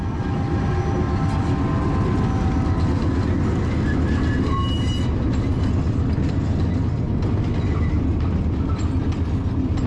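A train running past at close range: a loud, steady rumble of wheels on the rails that builds over the first second. A short high-pitched tone, likely wheel squeal, sounds about four to five seconds in.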